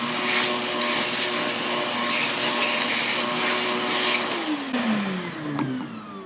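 Shop vacuum running steadily as its hose nozzle sucks debris out of a cut floor-vent opening. About four seconds in it is switched off and its motor whine falls away as it spins down.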